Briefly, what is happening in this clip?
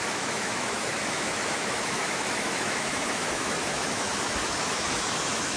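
Amicalola Falls waterfall: a steady rush of water cascading over rock.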